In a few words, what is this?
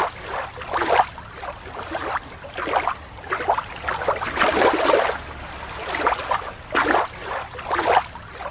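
water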